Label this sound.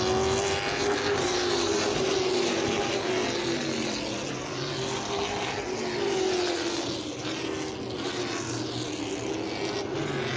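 race car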